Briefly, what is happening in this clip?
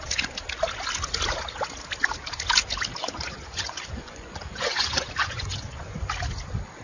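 Water splashing and trickling.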